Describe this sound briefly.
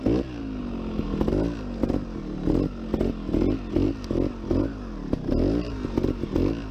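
GasGas TXT Pro 280 trials motorcycle's single-cylinder two-stroke engine being ridden, revving up and falling back again and again as the throttle is worked.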